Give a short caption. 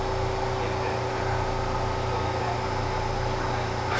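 Kintetsu 1010 series electric train running at speed, heard from inside the car: a steady rumble of wheels on rail under a steady low tone.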